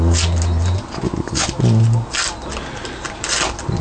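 Foil trading-card pack wrapper crinkling as it is torn open and the cards are pulled out: four sharp crackles about a second apart, over faint low held tones.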